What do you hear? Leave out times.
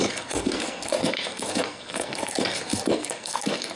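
A dog licking its chops over and over after eating a steak.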